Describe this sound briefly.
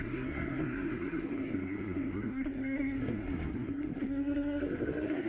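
Suzuki GSX-R600 K6 inline-four engine running hard at high revs, heard on board, its pitch rising and falling slowly as the throttle opens and closes through the corners. A steady rush of wind noise runs under it.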